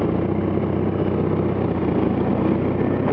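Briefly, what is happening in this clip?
Polski Fiat 126p cars driving in a convoy, their small air-cooled two-cylinder engines running steadily.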